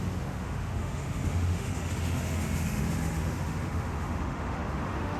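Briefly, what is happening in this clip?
Rush-hour city road traffic.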